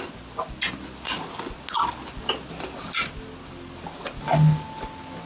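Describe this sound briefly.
Close-miked eating sounds.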